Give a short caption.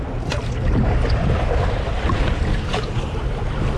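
Wind rumbling on the microphone over the lapping of river water, with a few light clicks and knocks.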